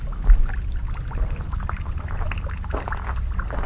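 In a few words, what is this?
footsteps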